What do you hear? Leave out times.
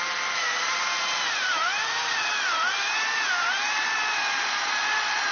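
Makita DUC306 cordless 2×18 V chainsaw cutting through a log about 20 cm thick in boost mode, its motor whine dipping in pitch several times as the chain bites under load, without stalling.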